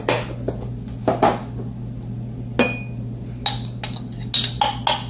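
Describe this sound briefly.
Metal spoon clinking and scraping against a small glass bowl while mashing softened butter.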